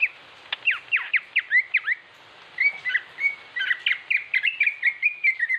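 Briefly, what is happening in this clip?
Male greater green leafbird (cucak ijo) singing.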